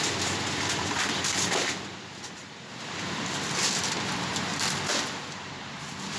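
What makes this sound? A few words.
refrigeration fan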